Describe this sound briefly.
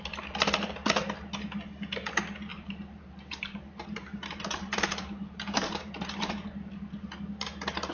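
Fast typing on a computer keyboard.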